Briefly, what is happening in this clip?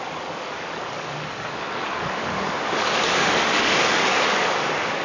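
Small waves breaking and washing on the shore as a steady hiss.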